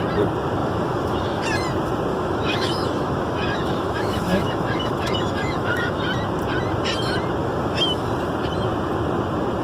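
Ring-billed gulls giving short, scattered calls, about six in all, over a steady hiss, heard from inside a car.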